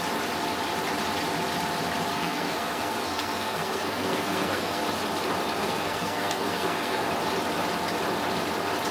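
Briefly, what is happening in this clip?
A 1964 Miele Automatic 416 front-loading washing machine tumbling a sudsy load of whites, with water sloshing and rushing in the drum.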